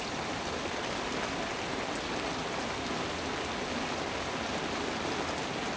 Lyon, Rue Neyret, on a rainy day
Tech Note : Sony ECM-MS907 -> Minidisc recording.
Lyon, France